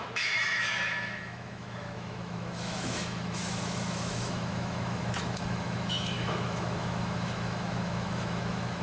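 MIG welder arc crackling and hissing on the rusted exhaust joint for about the first second and a half, then stopping. A steady low hum runs on underneath, with two short hissing bursts about three and four seconds in.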